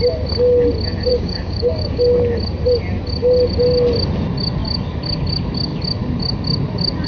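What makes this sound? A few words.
insect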